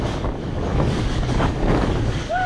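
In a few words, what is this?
roller coaster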